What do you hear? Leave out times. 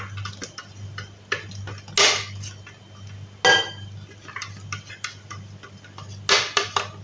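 Cake batter being scraped out of a blender jug with a silicone spatula: soft scraping and ticking, broken by a few sharp clinks of the jug and spatula against the glass bowl.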